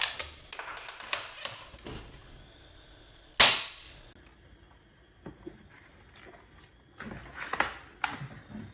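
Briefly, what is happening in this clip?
Toy Cheytac M200 dart sniper rifle.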